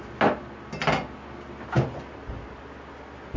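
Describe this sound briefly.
Chinese cleaver knocking against a cutting board while halving a bottle gourd.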